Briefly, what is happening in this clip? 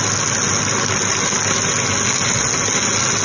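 Steady sizzling of chopped onion, capsicum and tomato frying in butter and oil in a kadai.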